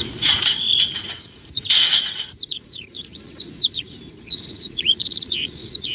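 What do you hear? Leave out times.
Songbirds chirping and twittering in quick, dense, high runs of short notes.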